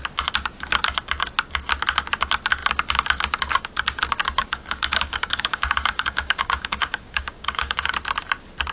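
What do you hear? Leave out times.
Steady typing on an Akko 3061 Neon mechanical keyboard fitted with Gateron Pink linear switches (45 gf), a dense run of keystroke clacks broken by a few short pauses.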